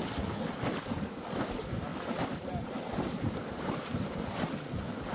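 Splashing and sloshing through shallow floodwater in irregular strokes, with wind buffeting the microphone.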